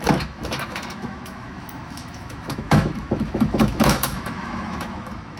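Plastic retaining clips snapping loose as the plastic interior trim panel of a Lexus GX470's rear door is pried off. A sharp snap comes about a quarter second in, then a few lighter clicks. A cluster of clicks and knocks follows between about three and four seconds, with the two loudest snaps at its start and end.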